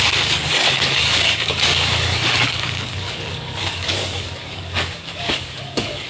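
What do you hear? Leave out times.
Banana leaves rustling and scattered knocks and thuds as a man climbs and works high in a banana tree, with a bird calling in the background.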